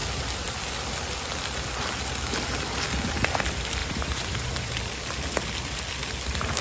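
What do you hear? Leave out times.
Small hail pellets falling on a tent's nylon fabric: a steady fine patter with scattered light ticks.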